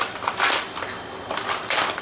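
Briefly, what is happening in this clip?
Packaging being opened by hand: irregular rustling and crinkling of a mailer.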